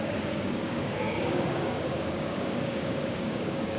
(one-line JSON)
{"title": "Via Maria Ausiliatrice, Torino, Italy - Ambience at Casa Mamma Margherita", "date": "2015-03-18 18:05:00", "description": "Waiting near the reception at Casa Mamma Margherita, a woman closes her office and leaves to go home, her voice echoing down the marble corridor.", "latitude": "45.08", "longitude": "7.68", "altitude": "244", "timezone": "Europe/Rome"}